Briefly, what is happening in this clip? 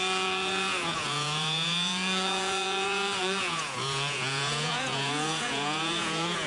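Small two-stroke petrol engine of a large-scale RC buggy running hard, its revs rising and falling in quick, repeated blips of the throttle.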